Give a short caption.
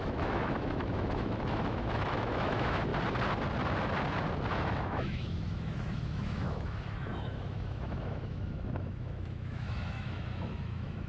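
Heavy wind buffeting on the microphone and road noise from a TVS Ntorq 125 Race XP scooter ridden at around 80 km/h, with a steady low rumble.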